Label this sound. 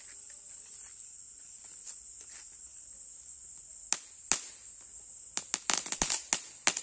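firecracker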